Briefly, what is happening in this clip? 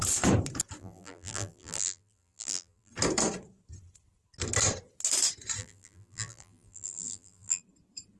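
Hand tools on rusty steel: a socket ratchet clicking as bolts are backed out of the lawn cart's frame, with scattered metallic clicks and taps.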